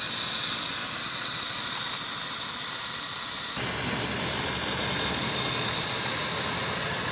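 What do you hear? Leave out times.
A vehicle engine running at a steady speed.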